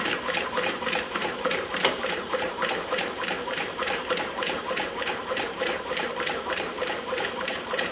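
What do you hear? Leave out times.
Homemade Stirling engine running on the heat of a wood stove, its crank and linkage working a magnet through a shaker-flashlight coil with a steady, rapid mechanical clatter.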